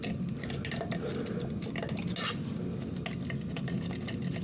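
Light metallic clicks and clinks of tools and plumbing fittings being handled at a water-pipe fitting, coming irregularly with a small cluster about two seconds in.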